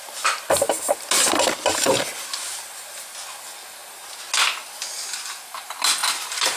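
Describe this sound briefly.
Handling noise as a camera and cables are moved about.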